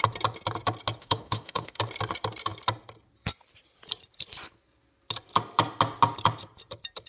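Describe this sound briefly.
Popcorn and ice rattling and clinking against a cup in fast, dense clicks, probably as they are worked with a utensil. The rattling comes in three long spells broken by two short pauses.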